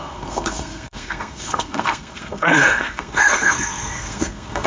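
Two men laughing loudly, starting about two and a half seconds in, after a quieter stretch of small sounds of writing on cards.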